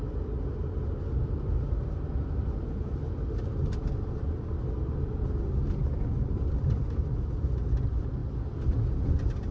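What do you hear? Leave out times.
Car driving, a steady low rumble of engine and road noise.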